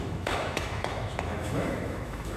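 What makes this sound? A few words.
taps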